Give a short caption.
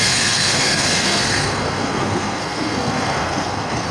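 BNSF double-stack container freight train rolling past, steel wheels on rail making a steady rumble. Two bursts of high-pitched metallic squeal from the wheels cut in suddenly.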